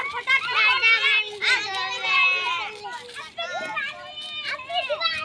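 Several children's high-pitched voices shouting and calling out over one another as they play.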